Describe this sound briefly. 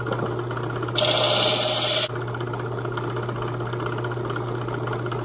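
Electric sanding machine's motor running with a steady low hum while a wooden buoy blank is pressed against the abrasive in six separate bursts of harsh sanding hiss, rounding off the blank's corners.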